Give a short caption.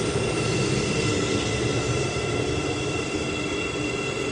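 Seibu 9000-series eight-car electric train pulling slowly into a station and braking.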